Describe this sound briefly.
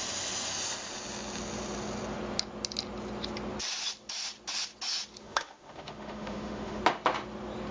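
Compressed gas hissing from the valve of an airsoft M203 grenade shell.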